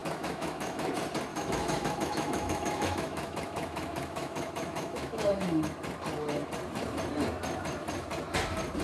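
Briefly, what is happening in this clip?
CNY E960 computerized embroidery machine stitching out an embroidery design, its needle running at a fast, even rate.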